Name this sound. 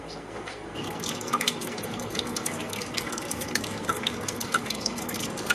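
water drip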